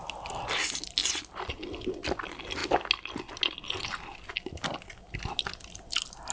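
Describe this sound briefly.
Close-miked crunching bites and chewing of crispy breaded fried shrimp: rapid crackling crunches broken by two short pauses.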